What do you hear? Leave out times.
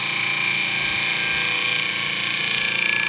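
Low-speed 8-inch bench grinder running steadily while the ends of a steel bandsaw blade are ground against its wheel, a hissing whine with several fixed tones.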